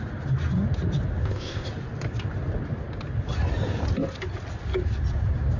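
A few light clicks and taps of hand tools and parts being handled, mostly in the second half, over a low steady background rumble.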